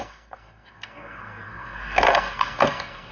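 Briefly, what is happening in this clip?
Hand ratchet and socket loosening engine-cover bolts: scattered sharp metallic clicks and clinks.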